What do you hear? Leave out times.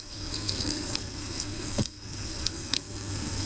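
A breaded minced-meat cutlet (menchi katsu) deep-frying in a small pan of hot oil: a steady sizzle with many small crackles and pops.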